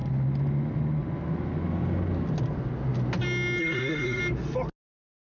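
Steady low rumble of a car's engine and road noise heard from inside the cabin. About halfway through, a single held horn-like tone sounds for about a second. Near the end the sound cuts out to silence.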